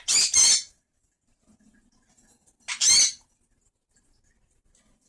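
Sun conure parrot screeching: a loud, harsh double squawk just after the start and a single squawk about two and a half seconds in.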